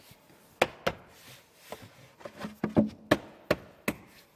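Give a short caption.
Tesla Model 3 interior trim panels being fitted back into place, a string of sharp plastic clicks and knocks.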